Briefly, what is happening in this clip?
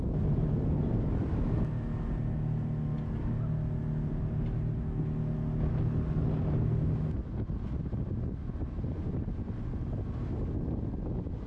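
Speed motorboat at speed.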